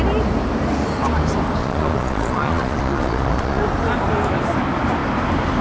Embassy of the Russian Federation - "Stop Putin, Stop the War!"